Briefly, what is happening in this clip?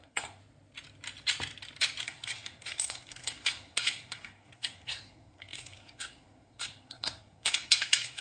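Quantum Fireball hard-drive platters and metal spacer rings clinking and scraping against each other as they are lifted off the spindle by hand, in many quick, irregular clinks.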